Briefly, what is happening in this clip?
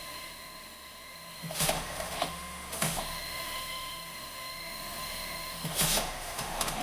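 DNP QW410 dye-sublimation photo printer running through a print.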